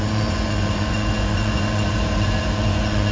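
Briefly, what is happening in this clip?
Kansas City Southern freight locomotive's multi-note air horn sounding the grade-crossing signal.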